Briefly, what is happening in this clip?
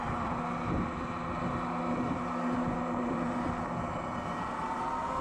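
Sur Ron Light Bee X electric dirt bike's motor whining.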